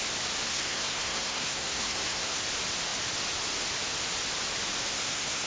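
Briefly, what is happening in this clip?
Loud, steady static hiss like white noise, strongest in the high range, unchanging throughout, with nothing else audible: a noise-filled soundtrack in place of programme audio.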